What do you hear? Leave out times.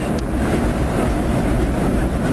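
A boat's engine running with a steady low rumble while the vessel moves along, with water churning along the hull.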